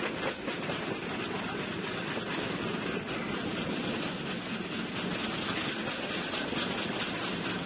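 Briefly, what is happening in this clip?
Passenger train running at speed, heard from an open carriage door: a steady rumble and rush of wheels on the rails.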